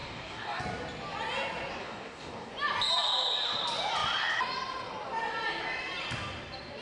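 Volleyball rally in a gym: the ball is struck several times with sharp hits, amid shouts from players and spectators that echo in the hall. The voices get louder about two and a half seconds in.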